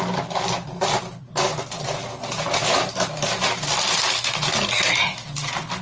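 Plastic packaging of a pack of wet mopping cloths being torn open and handled: irregular crinkling, rustling and clicking, loudest about four seconds in.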